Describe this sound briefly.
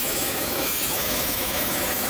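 Oxy-fuel torch flame running with a loud, steady rushing hiss as it heats the steel axle of a dump truck; it begins and ends abruptly.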